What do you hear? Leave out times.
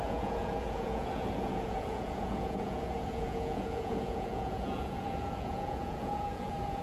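Metro train running between stations: a steady rumble of wheels on rail under the whine of the traction motors.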